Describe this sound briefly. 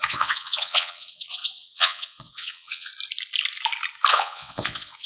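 Clear slime mixed with store-bought slime being squeezed and kneaded by hand in a glass bowl: a continuous run of irregular wet squelches, pops and crackles, with a few deeper squishes as it is pressed down.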